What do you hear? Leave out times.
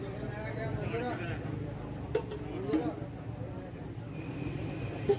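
Busy street-stall ambience: background voices talking over a steady low rumble.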